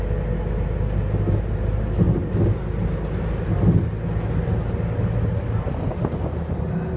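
Scania K230UB city bus's diesel engine and drivetrain running as the bus drives, heard from inside the passenger cabin. There are a couple of louder knocks about two and three and a half seconds in.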